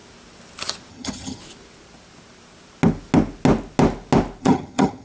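Small hammer tapping a steel pivot pin down into a straight razor's pivot hole: eight quick, sharp metallic taps, about three a second, starting just past the middle. A couple of light clicks come earlier, about half a second in.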